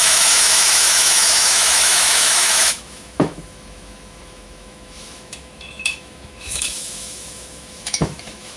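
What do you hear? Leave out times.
A heat gun runs with a steady hum.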